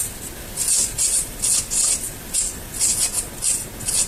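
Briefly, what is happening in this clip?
Marker pen scratching on a masking-tape label as a date is written: short, faint strokes in several bursts with pauses between.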